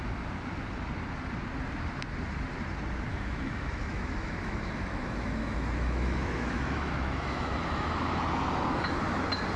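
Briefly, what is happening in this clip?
Road traffic on a multi-lane city street.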